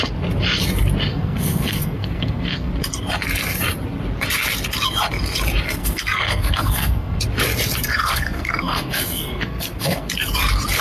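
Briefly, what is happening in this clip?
Flaky freezer frost being scraped and crunched: a busy, irregular run of crisp scratchy crackles.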